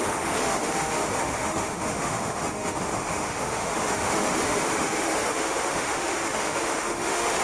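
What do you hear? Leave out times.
Wind rushing over a motorcycle-mounted camera's microphone at road speed, with the motorcycle's engine running underneath.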